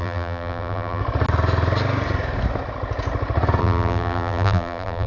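Yamaha R15 V4's single-cylinder engine running at low speed while the motorcycle is turned around, picked up by a microphone inside the rider's helmet. The engine grows louder about one and a half seconds in and again past the middle, and eases off near the end.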